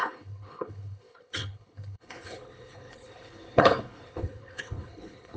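A metal spoon clinking on dishes: a few light taps on a ceramic soup bowl, then sharper knocks against a glass jar as the spoon scoops from it, the loudest about three and a half seconds in.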